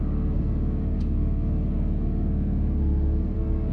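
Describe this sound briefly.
JCB Pothole Pro wheeled excavator's diesel engine running steadily under hydraulic load, heard from inside the cab while the digging arm works.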